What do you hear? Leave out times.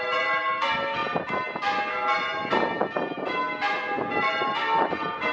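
A ring of six church bells, with a tenor of 8-3-22 cwt tuned to G, being rung in change ringing: a fast, unbroken sequence of bell strikes.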